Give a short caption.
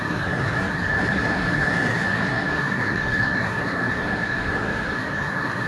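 RC foam jet's motor and propeller in flight, picked up by the onboard camera: a steady high whine that wavers slightly in pitch, over loud rushing wind noise from the airflow.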